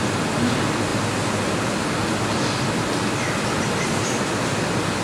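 Steady, even hiss of room tone, with no distinct sound event standing out.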